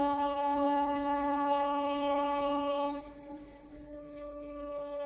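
Train horn sounding one long steady blast at a single pitch. About two and a half seconds in it drops sharply in loudness and carries on more faintly.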